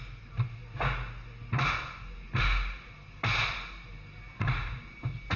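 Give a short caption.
Pneumatic flooring nailers on long-reach extender handles, struck with mallets to drive nails into unfinished hardwood floorboards.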